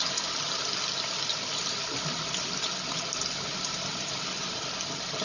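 Okra pieces deep-frying in hot oil in a steel kadhai: a steady bubbling sizzle with faint crackles. This is the first batch, freshly put into the oil on a high flame.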